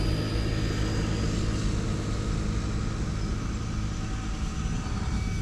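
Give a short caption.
Twin electric ducted fans of a UMX A-10 Thunderbolt II RC model jet whining as it flies overhead, with a steady low rumble underneath.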